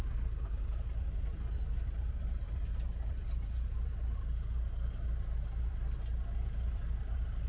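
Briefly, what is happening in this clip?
Safari vehicle's engine idling, heard as a steady low rumble from inside the vehicle.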